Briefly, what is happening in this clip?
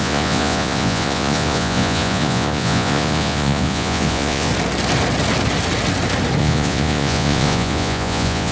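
Torrential rain pouring onto a car's roof and windows, heard from inside the moving car.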